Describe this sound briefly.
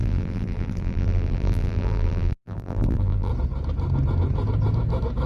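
Fine-toothed jeweler's saw cutting through soft cast lead, trimming the casting flash off a small toy cannon in a steady run of short strokes.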